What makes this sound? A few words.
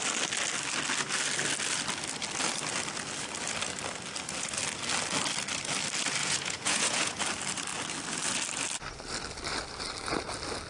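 plastic bag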